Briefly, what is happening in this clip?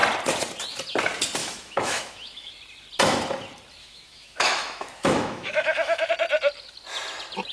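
Axe splitting firewood on a chopping block.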